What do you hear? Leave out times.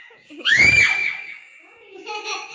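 A toddler's high-pitched squeals into a handheld microphone.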